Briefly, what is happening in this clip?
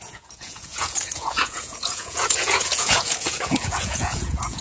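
Wolfdog and huskies playing rough at close range.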